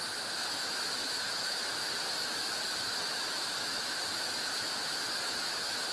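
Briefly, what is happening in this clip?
Small waterfall fed by monsoon runoff, pouring over granite boulders into a rock pool: a loud, steady rush of falling and splashing water.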